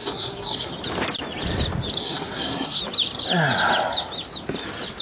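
A brooder full of day-old Meat King (Cornish cross) broiler chicks peeping, a dense chorus of short, high chirps. A little past halfway there is a brief, louder, lower sound that falls in pitch.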